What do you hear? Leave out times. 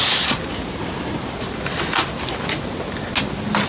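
Hands rubbing glued sheets of paper flat onto a journal page.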